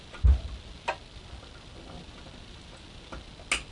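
Handling sounds of a SATA data cable being plugged into a hard drive inside a PC tower: a dull thump about half a second in, a light click about a second in, and a sharp click near the end as the connector goes home.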